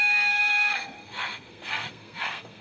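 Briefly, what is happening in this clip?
Steam sound from an O gauge model tank locomotive under digital (DCC) control.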